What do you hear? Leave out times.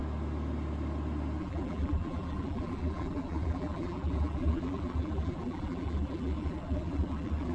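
Compact tractor engine running steadily as the tractor drives along slowly, heard up close from on the tractor.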